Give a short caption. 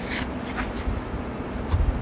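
Hands handling paper: sheets, instant photos and paper labels rustling and sliding over notebook pages and the tabletop, with scattered light taps and soft thumps. A faint steady hum lies underneath.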